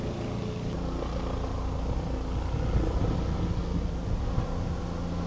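A motor engine running steadily: a continuous low rumble with a constant hum.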